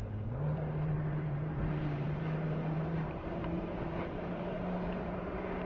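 A watercraft engine running steadily. Its pitch steps up a little under half a second in and then holds.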